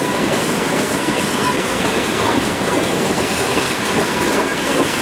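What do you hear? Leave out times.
A long freight train of covered hopper cars rolling past: a steady rumble of steel wheels on the rails, with scattered clicks from the wheels and car couplings.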